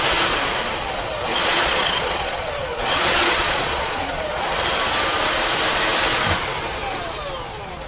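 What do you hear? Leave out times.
Light clicks and taps of metal parts being handled at a bench vise.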